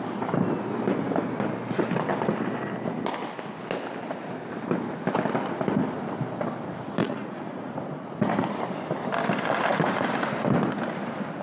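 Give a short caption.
Many consumer fireworks and firecrackers going off all around: a constant, irregular stream of bangs and crackling pops, some near and some distant.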